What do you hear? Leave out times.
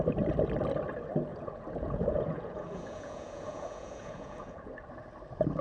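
Scuba regulator breathing heard underwater.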